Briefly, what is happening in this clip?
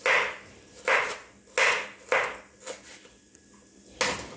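Kitchen knife chopping ginger on a wooden cutting board.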